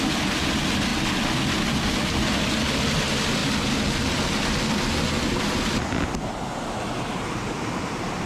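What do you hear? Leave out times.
Rushing water.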